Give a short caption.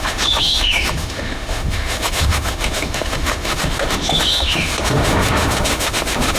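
A flat bristle paintbrush scrubbing a CRT TV main circuit board lathered with detergent and water in a metal basin, a rapid, continuous scratchy brushing. Birds chirp briefly now and then.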